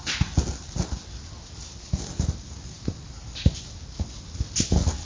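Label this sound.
thumps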